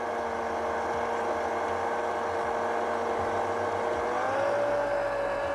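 Electric stand mixer motor whining steadily as it starts mixing focaccia dough (flour, yeast water and oil) in a steel bowl. A little over four seconds in, the pitch steps up as the mixer speed is raised.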